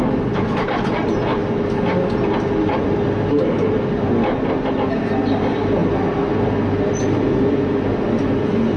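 MINI Challenge race car's engine running at steady revs, heard from inside the stripped cabin, with irregular clicks and rattles over the engine note.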